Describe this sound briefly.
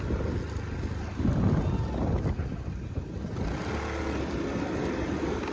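Motor vehicle running along a rough road.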